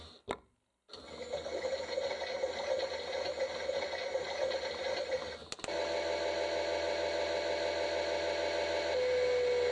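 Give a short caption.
Bosch idos toy washing machine running its wash cycle.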